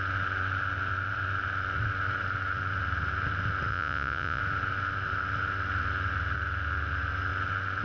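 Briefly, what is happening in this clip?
Light aircraft engine and propeller running steadily in flight, with a low rumble beneath.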